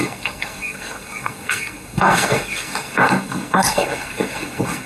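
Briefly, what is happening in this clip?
Rolling pin knocking and clattering on a floured table as dough is rolled out into a flatbread: irregular sharp knocks.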